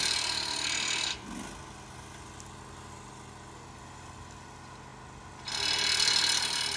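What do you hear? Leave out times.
Machinery running with a steady low hum.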